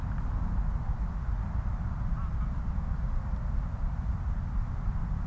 Moorlinse, Berlin Buch - near the pond, ambience
12:19 Moorlinse, Berlin Buch